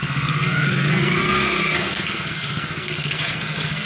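A motor vehicle's engine running steadily nearby on a wet street, as a low, even drone. A higher wavering tone rises and falls over the first two seconds.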